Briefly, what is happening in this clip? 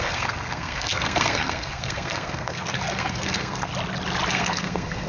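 Small waves lapping and trickling among shoreline rocks, with scattered light clicks and splashes, over a faint steady low hum.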